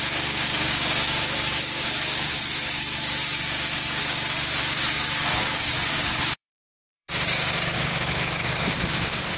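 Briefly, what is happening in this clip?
A small engine-driven power sprayer running steadily, a constant low engine hum under a loud high hiss of spray.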